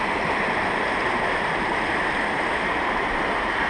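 Shallow river water running over rocks in riffles, a steady rushing with no break.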